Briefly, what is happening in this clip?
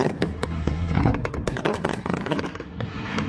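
Fireworks display: a dense, continuous barrage of bangs.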